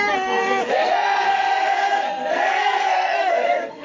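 A group of voices singing together in harmony, in three long held phrases, with no clear beat underneath.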